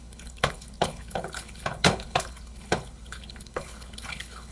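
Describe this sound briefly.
Wooden spoon stirring egg noodles through a wet, melting cheese sauce in a stainless steel pot: irregular wet squelches and clicks.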